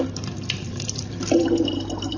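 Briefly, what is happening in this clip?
A thin stream of water running from a tap into the neck of a large plastic water jug, a steady trickle with a low hum underneath.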